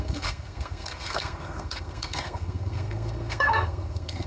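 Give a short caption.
Metal spoon clinking and scraping against a ceramic plate while eating, in repeated short, sharp clinks.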